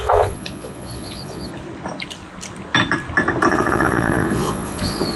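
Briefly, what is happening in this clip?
A metal teaspoon clinking against a cut-glass jam bowl and china saucers.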